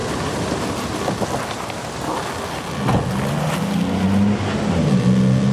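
Lada Largus car pulling away on a wet road: a steady hiss throughout, with the engine's low hum coming in about two and a half seconds in and stepping up and down as it drives off.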